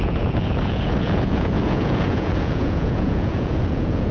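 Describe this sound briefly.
Wind buffeting the microphone of a camera carried on a moving ride: a loud, steady rush and rumble.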